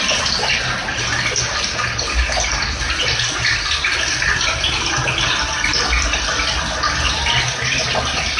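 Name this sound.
waterfall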